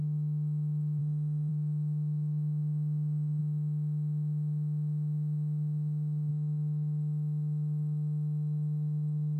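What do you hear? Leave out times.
Steady low hum.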